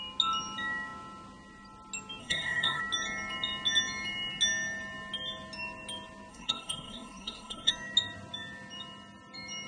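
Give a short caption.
Chimes ringing: many high, clear notes struck at random and left to ring on.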